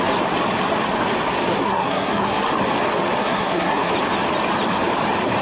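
Steady rushing of a forest stream, with a couple of faint high bird chirps near the end.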